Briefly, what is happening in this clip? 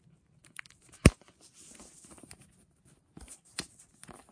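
Packaging being handled and torn open by hand: scattered rustling and crinkling broken by a few sharp knocks.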